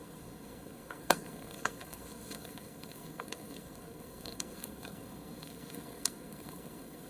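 Thick brownie batter pouring from a mixing bowl into a parchment-lined pan: soft squishy plops with a scattering of light clicks and taps, the sharpest about a second in and another about six seconds in.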